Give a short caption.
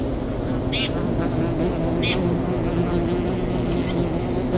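Honey bees buzzing around wooden hives: a steady low hum, with single bees droning past, their pitch wavering up and down.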